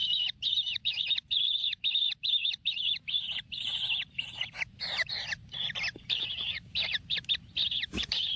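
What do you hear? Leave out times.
Kingfisher nestling's high, rapid begging chirps during feeding.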